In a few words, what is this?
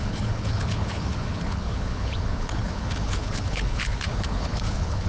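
scraping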